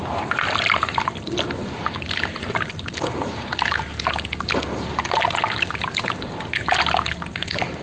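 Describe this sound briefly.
Hands squishing and swirling a watery charcoal-sand slurry in a plastic basin.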